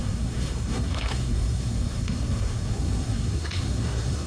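A few light metallic clicks as oil-soaked hydraulic lifters are picked out of a steel can of oil and fitted into the lifter bores of a Chevrolet 396 big-block engine, over a low steady hum.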